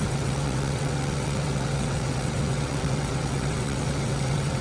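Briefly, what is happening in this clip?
Pumped water jetting out of a large discharge hose and splashing into a creek, a steady rushing spray over a constant low engine hum.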